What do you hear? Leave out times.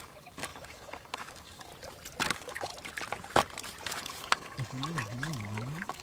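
Wet knocks and clicks as catfish are tipped from a woven bamboo tray into a plastic basket and the tray bumps the basket.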